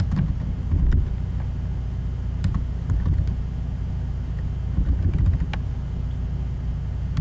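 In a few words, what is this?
keyboard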